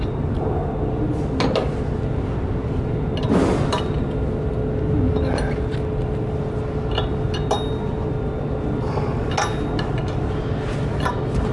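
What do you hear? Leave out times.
Sharp metal clinks and clicks from a wrench on the jam nuts of a conveyor belt cleaner's spring tensioner as the nuts are tightened down on the threaded rod.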